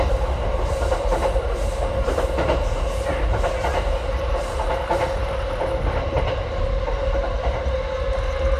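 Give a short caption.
Battery-powered toy train running on its plastic track: a steady motor whine over a low rattle from the wheels and track.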